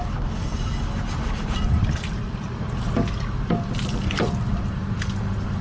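Water trickling and dripping, with a few short sharp ticks, over a low steady hum.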